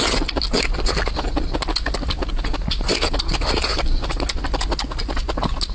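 Close-miked crunching and chewing of broccoli florets: a dense, unbroken run of crisp crackles and snaps.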